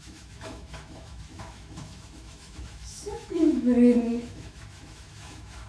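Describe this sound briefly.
Rubber-gloved hands scrubbing shampoo lather into a wet Saluki's coat: a steady rubbing.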